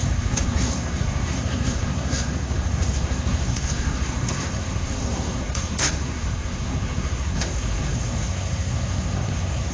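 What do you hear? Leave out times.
Ground masala paste sizzling in hot oil in an aluminium kadai, with a metal spatula scraping and knocking against the pan now and then.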